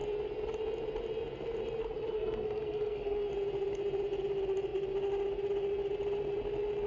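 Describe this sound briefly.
E-bike electric motor whining steadily as the bike rides along a cycle path.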